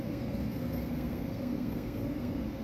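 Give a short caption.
Steady low hum over a constant rushing noise: the room drone of a large gym hall.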